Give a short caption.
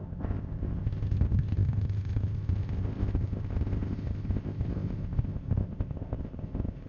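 Heavy wind noise on the action camera's microphone while riding a Harley-Davidson motorcycle, with the engine's low rumble running underneath.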